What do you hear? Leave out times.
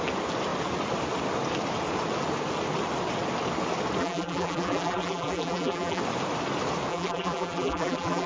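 Steady rain falling on a wet surface, an even hiss of drops that does not let up.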